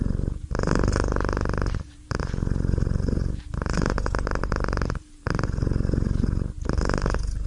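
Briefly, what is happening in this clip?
Domestic cat purring close to the microphone.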